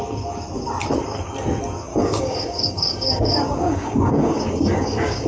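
A cricket chirping in short runs of evenly spaced high pulses, about five a second, with a few soft low thumps, the loudest about three and four seconds in.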